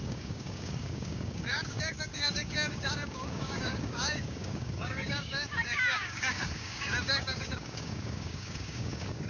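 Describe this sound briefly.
A passenger vehicle's engine drones steadily as it drives, heard from inside the crowded open-sided cabin.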